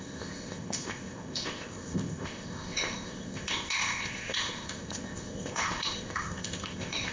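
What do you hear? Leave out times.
Metal spoon clinking and scraping against a bowl as fried noodles are stirred and scooped, in irregular separate clicks. A faint steady hum runs underneath.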